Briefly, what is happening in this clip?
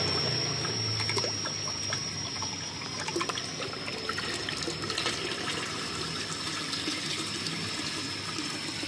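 Water running from a garden hose into a small cement fish pond, a steady pouring and trickling splash on the pond's surface as it is topped up.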